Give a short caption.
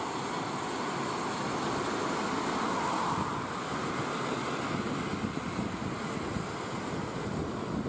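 Heavy diesel trucks pulling away.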